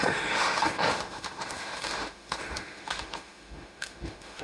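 Crisp crust of a fresh sourdough loaf crackling as a bread knife saws through it, with a sharp knock about half a second in. After that come scattered faint crunches and clicks as a piece of the crusty bread is bitten and chewed.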